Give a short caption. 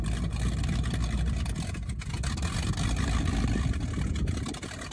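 Supercharged big-block Mercury V8 in a ski boat idling.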